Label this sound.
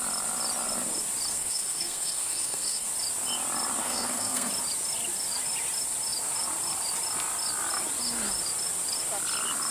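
buffalo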